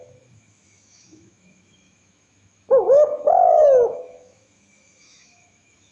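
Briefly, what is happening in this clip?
Spotted dove cooing.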